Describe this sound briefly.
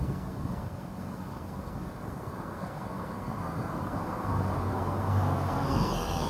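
Road traffic on the road beside the path: cars going past, the sound swelling several times as they pass.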